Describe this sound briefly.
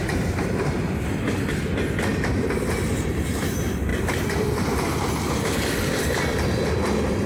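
A train's cars rolling steadily past, the wheels clicking rapidly over the rail joints.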